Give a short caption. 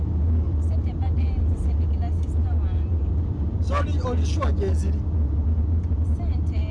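Loud, steady low rumble of a moving car heard from inside its cabin, with faint voices now and then.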